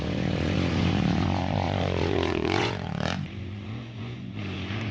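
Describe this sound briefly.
Dirt bike engine revving hard up a steep dirt hill climb, its pitch rising and falling with the throttle.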